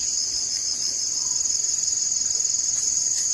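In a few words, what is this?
insects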